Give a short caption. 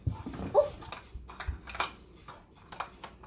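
Plastic play food and toy dishes being handled at a toy kitchen: a string of short clattering knocks and taps.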